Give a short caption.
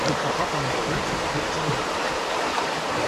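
Creek water running steadily, an even rushing sound.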